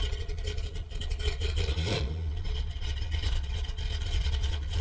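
Cammed 5.0-litre V8 of a 1987 Ford Mustang GT idling loudly through its exhaust, rising briefly about two seconds in.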